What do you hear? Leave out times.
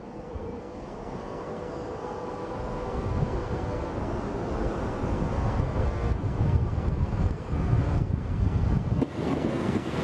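Wind buffeting the microphone on a moving motor scooter, with road and engine rumble underneath.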